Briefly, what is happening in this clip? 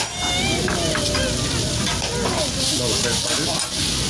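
Chopped vegetables sizzling on a hot steel teppanyaki griddle while metal spatulas scrape and click against the steel to toss them, in irregular quick strokes.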